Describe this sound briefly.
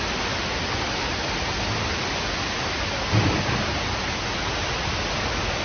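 Steady rushing noise of a Studio Tour tram rolling through a large enclosed soundstage.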